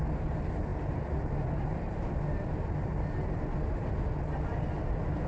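Steady low rumble and hum inside a Dubai Metro train carriage, with no distinct events.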